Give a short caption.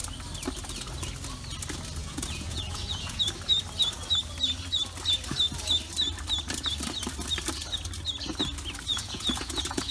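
Ducklings peeping.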